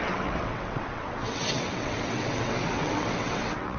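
Steady street traffic noise, with a short hiss about one and a half seconds in.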